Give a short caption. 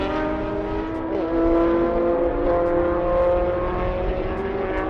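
Race car engine on track, heard from trackside: its pitch falls as it slows for a corner.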